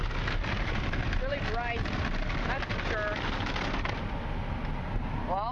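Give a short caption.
Ryko Softgloss XS automatic car wash heard from inside a pickup cab: water spray and cloth brushes working over the truck in a steady rush of noise.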